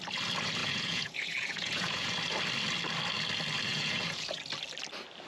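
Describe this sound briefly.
Water pouring from a handheld camp shower nozzle and splashing as a man washes his face with cupped hands.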